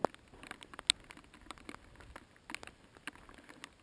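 Mountain bike rattling over a rough trail: irregular clicks and knocks, with two sharp knocks in the first second or so.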